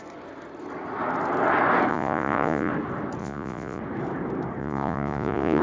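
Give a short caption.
Jet noise of an F-15J fighter's twin turbofan engines as it flies past low.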